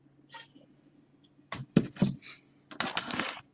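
A deck of tarot cards being shuffled by hand: a few faint ticks at first, then several sharp taps of the cards about one and a half seconds in, and a dense flurry of card-on-card rustling near the end.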